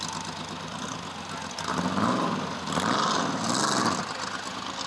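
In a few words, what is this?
car engine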